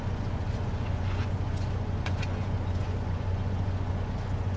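Chorizo sizzling in a frying pan, with a few sharp crackles about two seconds in, over a steady low drone inside a semi truck's cab.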